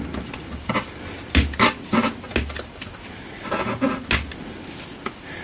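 Side cutters snipping through thin insulated wires: two sharp clicks, about one and a half seconds in and again past four seconds, with faint handling rustles between.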